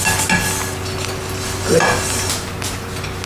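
A few light clinks and scrapes of cutlery on a plate, over a steady low hum.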